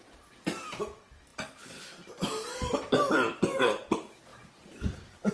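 A person coughing repeatedly in short, irregular fits, with some voiced throat sounds mixed in.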